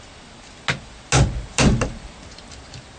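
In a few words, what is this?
hand tool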